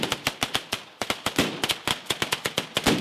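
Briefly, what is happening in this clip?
Batteria alla bolognese: chains of firecrackers strung on wires between poles going off in a rapid, unbroken rattle of sharp bangs.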